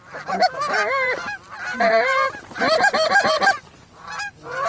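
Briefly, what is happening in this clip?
Canada geese honking and clucking in dense runs of rapid calls, broken by short gaps.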